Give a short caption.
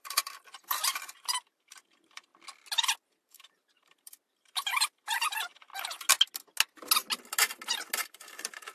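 Fast-forwarded sound of a microwave oven being taken apart by hand: a rapid, jumbled run of clicks, ticks and clinks from screws, screwdriver and sheet-metal parts.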